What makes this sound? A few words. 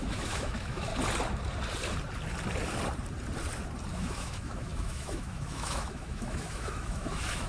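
footsteps in water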